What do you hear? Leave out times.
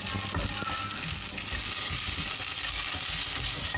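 Garlic and ginger sizzling in hot oil in a stainless steel pot, stirred with a wooden spatula that scrapes and knocks against the metal.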